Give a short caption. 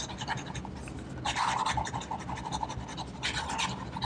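The 14-karat gold extra-fine nib of a Lamy Dialog 3 fountain pen scratching faintly across notebook paper in fast cursive writing.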